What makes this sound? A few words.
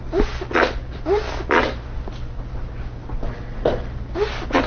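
spray bottle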